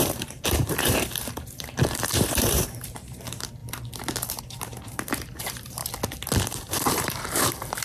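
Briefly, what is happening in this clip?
Hands squishing and pulling sticky, fluffy homemade butter slime.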